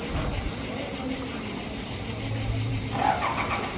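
Steady, shrill chorus of cicadas, an unbroken high buzz that does not rise or fall.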